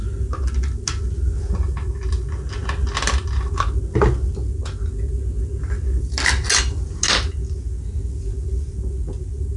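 Light plastic clicks and ticks as a small screwdriver undoes the single screw of a Kaiweets KC602 clamp meter's battery cover and the plastic cover is worked off. A few sharper clicks come close together about two-thirds of the way in.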